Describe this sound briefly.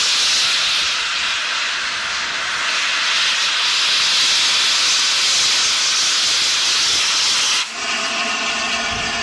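The Peppercorn A1 Pacific steam locomotive 60163 Tornado, standing at the platform, blowing off steam with a loud, steady hiss.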